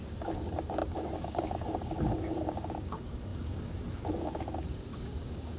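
Spinning fishing reel being cranked, its gears giving a fast, fine ticking whirr in two bursts: a long one of about two and a half seconds, then a short one near the end.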